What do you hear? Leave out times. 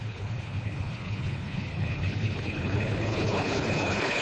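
Boeing 747-400's four Pratt & Whitney PW4056 turbofans at takeoff thrust as the jet lifts off and climbs past.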